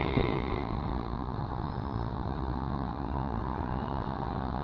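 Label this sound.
sniff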